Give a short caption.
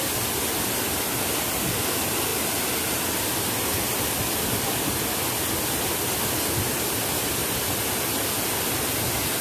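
Steady rushing wind and road noise inside the cab of a moving vehicle, loud and even throughout.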